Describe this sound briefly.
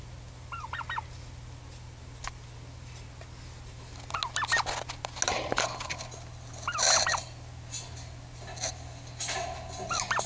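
Domestic turkeys calling close by in repeated bursts of quick, rising-and-falling calls.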